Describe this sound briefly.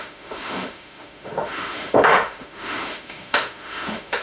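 Light clicks and knocks of small objects being handled and set down on a wooden table.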